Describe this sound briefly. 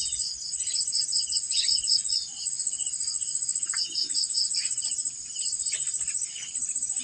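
Insect chorus: a steady high-pitched buzz with a rapidly pulsing trill beneath it, and scattered short bird chirps.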